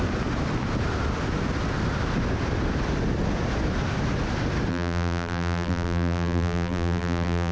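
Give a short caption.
Loud, steady rush of wind buffeting a body-mounted camera's microphone during a wingsuit flight: the airflow noise of high-speed gliding flight.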